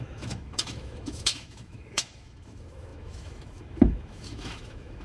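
Sharp clicks and clinks from a tape measure and tool-belt hardware being handled while measuring, with a dull thump about three and a half seconds in and a few small knocks near the end.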